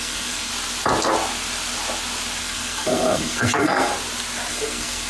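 Low steady sizzle from a skillet of stir-fried chicken and vegetables left on the turned-off burner. Over it, a sharp kitchen knock comes about a second in and a short clatter between three and four seconds.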